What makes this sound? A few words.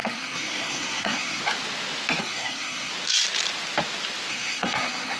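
knocks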